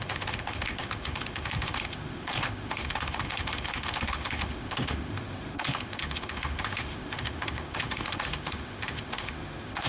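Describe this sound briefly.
Typing on a computer keyboard: a quick, irregular run of key clicks with a few louder keystrokes standing out.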